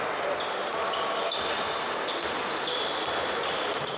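Basketball play on a hardwood court: the ball bouncing and sneakers giving short, high squeaks on the floor over a steady background of the hall.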